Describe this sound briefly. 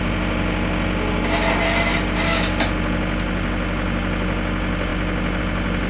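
John Deere 317 skid steer's diesel engine running steadily at an even speed while the machine works its loader forks.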